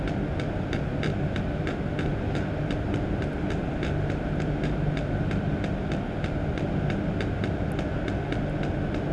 A strange weird unusual electric problem on this tower. I never heard this again.
Rumelange, Luxembourg, May 2015